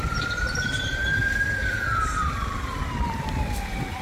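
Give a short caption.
A siren wailing slowly.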